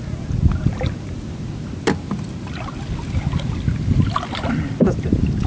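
Shallow river water sloshing and splashing around a wading fisherman and his gill net, over a low rumbling background, with a few short sharp splashes, one about one and a half seconds in and two near the end.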